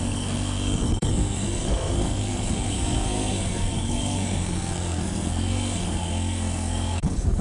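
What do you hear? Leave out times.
Dirt bike engine running under way on a gravel trail, its note holding steady and changing pitch in steps several times.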